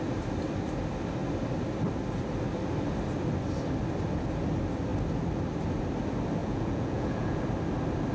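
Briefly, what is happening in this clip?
Steady cabin noise inside an Airbus A320 on descent: the even rush of engines and airflow heard through the cabin, unchanging throughout.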